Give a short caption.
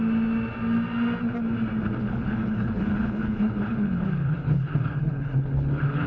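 Fiat Grande Punto S2000 rally car's 2.0-litre four-cylinder engine, heard from inside the cabin, running hard at high revs along a special stage.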